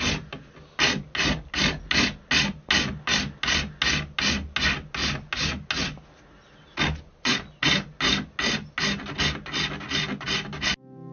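A flat metal file rasping in repeated strokes over hardened two-part car body filler on a wooden longbow handle, shaping it: about two to three strokes a second, with a pause of about a second just past the middle, stopping abruptly near the end.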